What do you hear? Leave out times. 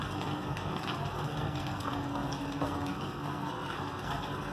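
Heavy rain mixed with hail falling on a wet concrete courtyard: a steady, dense patter of drops and hailstones striking the ground.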